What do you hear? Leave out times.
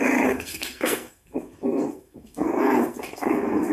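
Yorkshire terrier puppies growling in play as they mouth a hand.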